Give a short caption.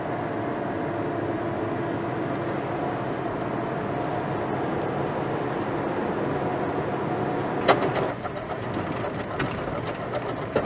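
A car driving.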